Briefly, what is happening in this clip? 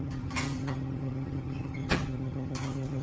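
Steady low machine hum from sandwich-counter equipment, with a handful of light knocks and clicks from food being handled.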